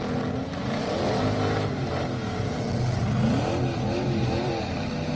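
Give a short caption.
Several demolition derby trucks' engines revving hard, their pitch repeatedly climbing and dropping, in a loud continuous din.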